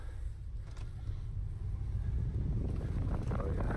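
Wind buffeting the camera microphone over the steady low rumble of a ship underway, with jacket fabric rubbing against the mic. It grows louder and rougher about three seconds in.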